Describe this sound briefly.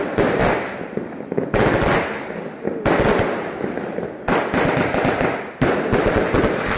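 Aerial fireworks going off in a rapid, near-continuous string of bangs and crackles.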